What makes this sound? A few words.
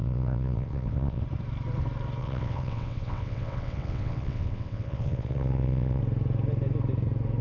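motorbike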